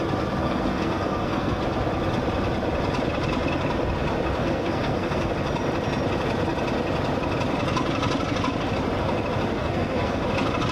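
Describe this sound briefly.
British Rail Class 33 diesel locomotive's Sulzer eight-cylinder engine running steadily as the locomotive moves slowly off.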